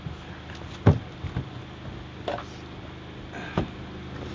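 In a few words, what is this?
firewood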